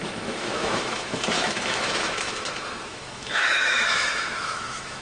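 A person breathing quietly with small rustles, then a long breathy exhale about two-thirds of the way through that fades out over a second or so.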